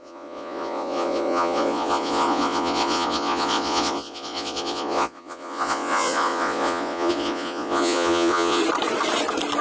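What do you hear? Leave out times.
Dense scratching and crackling from hand work on a sheet-metal tank.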